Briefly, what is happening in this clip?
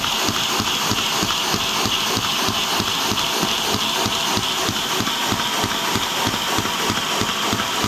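Lego DOHC model engine running fast: its plastic pistons, cams and valves clatter in a rapid, even knocking rhythm over a steady hiss. At this speed the builder says the exhaust valve still floats.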